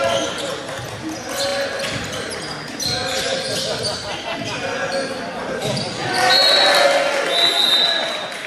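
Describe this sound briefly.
Basketball game in a school gymnasium: the hall echoes with players and spectators talking and calling out, the ball bounces on the hardwood, and there are short sharp knocks.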